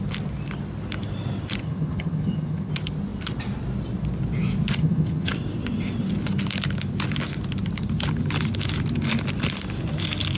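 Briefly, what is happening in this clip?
Small clear plastic bag crinkling and crackling as it is handled and opened to get a round magnet out.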